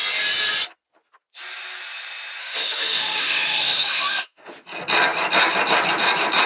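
Handsaw cutting through plywood in a fast run of rasping back-and-forth strokes, several a second, that stops abruptly near the end. Before it come a steadier sound that cuts off, a short pause, and a quieter steady stretch.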